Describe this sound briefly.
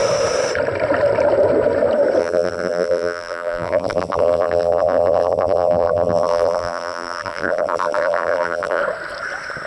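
Scuba regulator breathing heard underwater.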